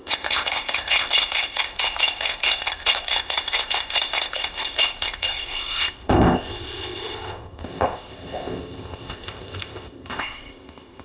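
Fork beating eggs in a stainless steel bowl: a quick, even run of metal clinks, about five or six a second, for about five seconds. Then a loud thump and some lighter clatter.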